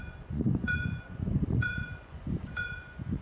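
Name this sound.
level crossing bell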